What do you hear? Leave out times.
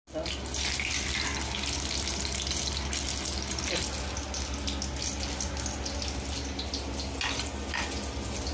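Battered green chillies deep-frying in hot oil in a kadai.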